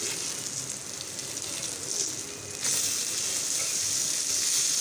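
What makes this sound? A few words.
frying fish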